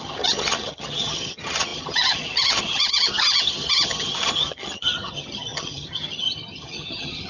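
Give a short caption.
River terns calling.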